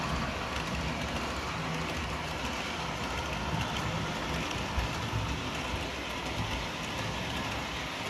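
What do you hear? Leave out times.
On30-scale model steam locomotive and coaches running along the layout track: a steady rolling rumble of wheels and motor, with a few brief clicks.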